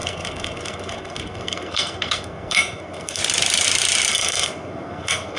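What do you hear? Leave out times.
Scattered clicks and light taps of small metal reel parts and tools being handled during hand work on a Penn Senator 113H fishing reel.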